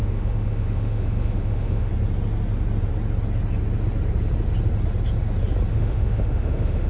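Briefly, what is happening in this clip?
Steady low rumble of a car heard from inside the cabin as it moves slowly in queued traffic.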